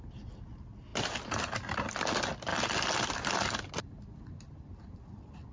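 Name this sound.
paper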